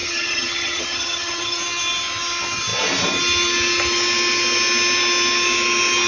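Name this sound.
electric motor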